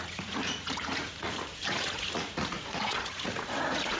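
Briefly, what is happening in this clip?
Someone moving through tall reeds.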